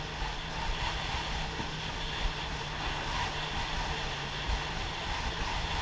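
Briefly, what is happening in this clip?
Jet ski engine running at speed with wind and water rushing past.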